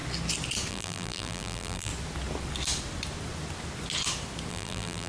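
Metal shell cartridges clicking as they are pushed one by one into the cylinder of an airsoft gas revolver: a handful of sharp, separate clicks about a second apart.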